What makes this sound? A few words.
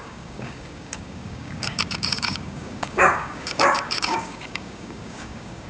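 dog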